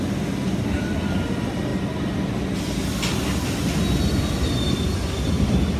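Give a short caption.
New York City subway train running along the track past the platform, with a steady rumble and rail clatter.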